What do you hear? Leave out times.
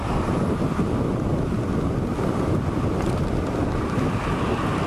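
Steady wind noise buffeting the microphone of an electric bike travelling at about 37 mph, a loud even rush heaviest in the low end.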